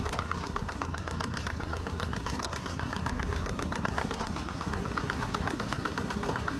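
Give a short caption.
Quick G1000 walking hand tractor's single-cylinder Yanmar diesel engine running steadily under load while plowing, a fast, even chugging of firing strokes.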